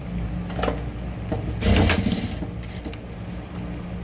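Industrial sewing machine stitching bias binding onto a garment's neckline: a steady low hum, with a click about a second in and a short noisy burst about two seconds in, the loudest sound.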